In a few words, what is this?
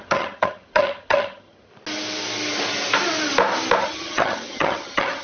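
hammer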